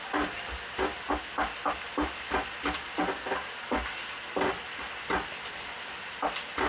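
Wooden spatula stirring in a frying pan, knocking and scraping against the pan about two to three times a second, with a short pause a little past the middle and the loudest knock near the end.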